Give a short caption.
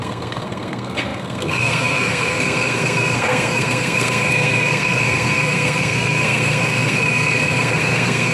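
Electrolux top-loading washing machine, converted to run on an added timer, with its motor humming with a high whine as it agitates a load of washing.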